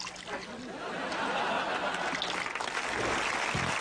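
Audience applauding with some laughter, swelling steadily from about a second in.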